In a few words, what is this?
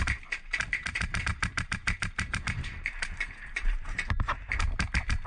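airsoft gun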